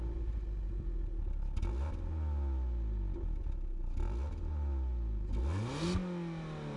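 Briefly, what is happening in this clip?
Ford Fiesta Zetec S exhaust at the tailpipe, the engine revved over and over while standing: each rev climbs in pitch and falls back to idle.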